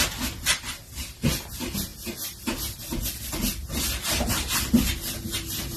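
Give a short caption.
Paintbrush bristles rubbing back and forth over the painted wood of a small bookshelf, many faint, quick scratchy strokes while wet chalk-style paint is blended.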